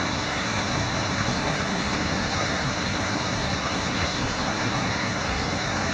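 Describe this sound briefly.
Fast-flowing river water rushing through whitewater rapids, a steady, unbroken noise.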